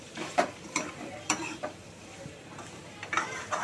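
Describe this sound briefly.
A spoon stirring and scraping thick liver curry around a pan in irregular knocks and scrapes, with a faint sizzle as the masala fries down.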